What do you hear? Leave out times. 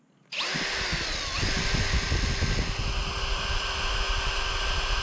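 Cordless drill driving a small bit through a bolt held in a drilling jig, making a safety-wire hole.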